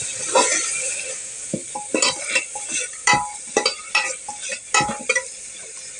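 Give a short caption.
Metal spoon scraping and knocking against the sides of a pressure cooker as a masala is stirred, over a steady sizzle of frying that slowly fades.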